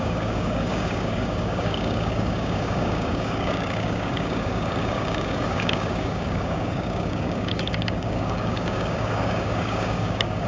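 Steady low hum of ship engines across the harbour water, over an even wash of wind and water noise, with a few faint clicks late on.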